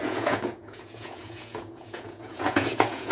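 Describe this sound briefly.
Cardboard box and packaging being handled as a hair straightener is slid out of it.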